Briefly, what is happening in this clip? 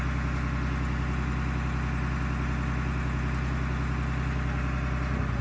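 Engine of a mobile car crusher running steadily to power its hydraulics, its tone shifting a few times as the load changes.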